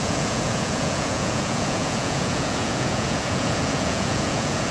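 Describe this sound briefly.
Roar of Godchinmalki Falls in flood, a wide curtain of muddy floodwater pouring over the rock ledge: a loud, steady rush.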